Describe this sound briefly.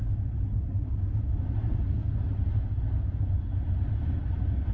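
Tejas Rajdhani Express train running.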